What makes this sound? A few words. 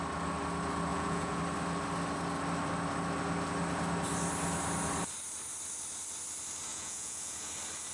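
locomotive, cutting torch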